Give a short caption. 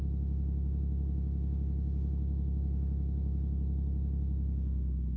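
A swordfishing boat's engine running steadily under way: a loud, low drone.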